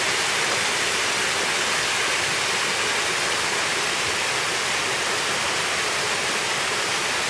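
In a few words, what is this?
waterfall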